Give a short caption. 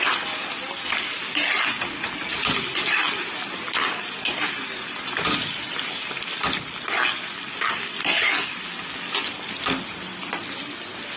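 Diced onions and red pepper paste sizzling in oil in a frying pan while a wooden spoon stirs them.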